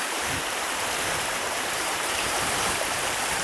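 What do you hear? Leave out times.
Creek water rushing over a shallow rocky riffle, a steady hiss.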